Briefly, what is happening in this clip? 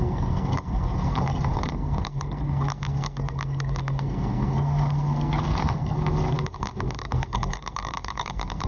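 A vehicle driving through city traffic: its engine and road noise, with a low engine tone that rises and falls as the speed changes, and rough buffeting on the outside microphone.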